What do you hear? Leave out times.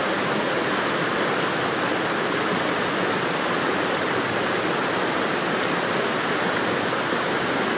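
Shallow river running low over rocks: a steady rush of water.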